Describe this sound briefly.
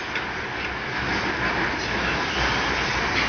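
Beijing Subway train running, heard from inside the car.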